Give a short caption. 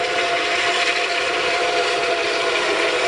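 Nickel Plate Road 765, a 2-8-4 Berkshire steam locomotive, blowing its chime whistle as it passes, in long blasts with a short one between them (long, long, short, long.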